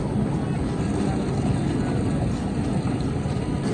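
Steady mechanical drone of a roller ice cream machine running, its large drum turning.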